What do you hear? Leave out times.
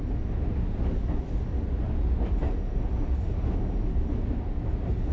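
Alishan Forest Railway narrow-gauge train running steadily along the track, a continuous low rumble with scattered clicks and knocks from the wheels on the rails.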